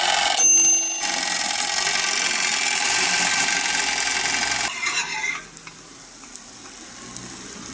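Toaster oven's timer bell dinging once as the timer runs out, the cooking done, over the oven's steady running hum. The hum drops away after about five seconds.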